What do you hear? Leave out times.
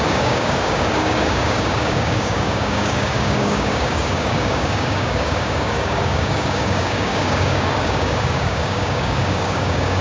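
Steady rush of turbulent dam outflow water churning through the tailwater.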